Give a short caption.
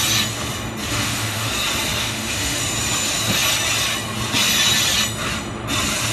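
Queensland Rail New Generation Rollingstock electric train passing close by, its wheels squealing and rumbling on the rails.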